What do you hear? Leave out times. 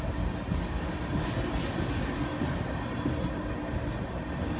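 Freight cars of a long CN freight train rolling past close by: tank cars and lumber-laden centerbeam flatcars, their steel wheels running on the rails with a steady low rumble and clatter.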